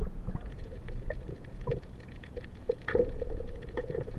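Muffled underwater sound from a submerged camera: a brief splash as it goes under, then scattered faint clicks and crackles, with one sharper knock about three seconds in.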